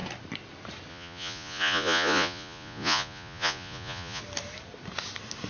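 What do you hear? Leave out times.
Paper and a ballpoint pen handled on a desk: a run of short rustles, taps and clicks.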